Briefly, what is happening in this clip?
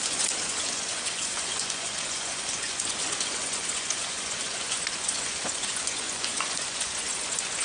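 Dry leaves and twigs crackling and crunching underfoot on the forest floor, with scattered light clicks.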